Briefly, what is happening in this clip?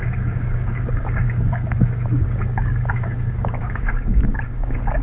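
Muffled underwater sound of a swimming pool, picked up by a submerged action camera: a steady low hum with many scattered clicks and crackles.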